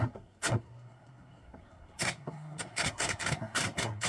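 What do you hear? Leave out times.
Hammer blows on plywood siding, in quick runs of strikes: a short run, a couple of single blows.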